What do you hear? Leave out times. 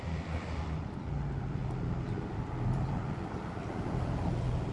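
Street ambience: road traffic with uneven wind noise on the microphone.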